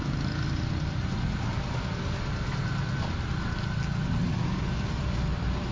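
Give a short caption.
Street traffic: motorcycle and small-vehicle engines running and passing close by, a steady rumble that swells and fades.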